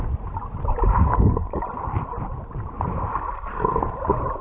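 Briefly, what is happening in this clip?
Muffled, churning water noise picked up by a camera held underwater, with irregular knocks and swishes as the housing moves through the water.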